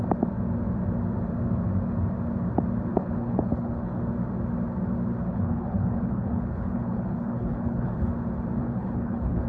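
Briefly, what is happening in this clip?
Tide light-rail car (Siemens S70) pulling away.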